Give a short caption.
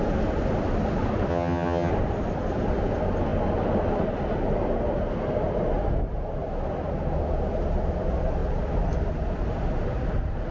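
Steady rumble of city street traffic, with no pauses.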